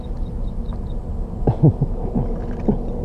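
Steady drone of insects with faint rapid chirping high up, and a few quick downward-sliding sounds about one and a half seconds in and once more near the end.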